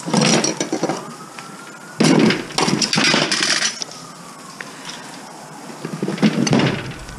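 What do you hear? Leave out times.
Metal hardware and scrap pieces clanking and clattering as they are handled and dropped, in about seven separate bursts with short pauses between.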